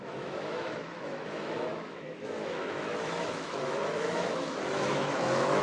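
Ford Mustang's engine revving hard, its pitch rising and falling in several pulls and getting louder toward the end.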